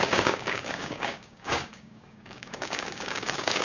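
Metallised foil packaging of a Panini mega starter pack crinkling as it is handled, in two spells with a short pause in between.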